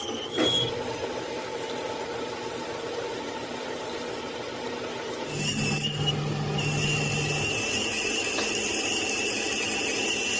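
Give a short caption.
Metal lathe running.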